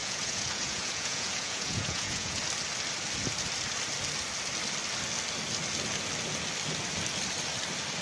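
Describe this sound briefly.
Heavy rain mixed with hail pouring down: a dense, steady hiss of water striking surfaces, with scattered sharp ticks of hailstones hitting.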